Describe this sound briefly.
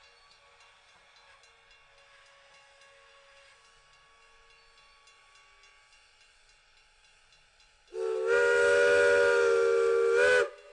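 Norfolk & Western #475, a 4-8-0 steam locomotive, sounding its multi-chime steam whistle: two long blasts, two short ones and a final long one, the standard grade-crossing signal. Each blast is a loud chord of several tones.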